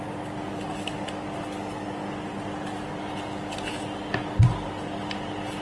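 Origami paper being creased and folded by hand: faint crinkles and small clicks over a steady low hum, with a sharp low thump about four and a half seconds in, just after a smaller click.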